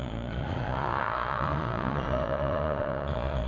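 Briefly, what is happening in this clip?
Running footfalls and shoe scuffs of sprinters on a hardwood court floor.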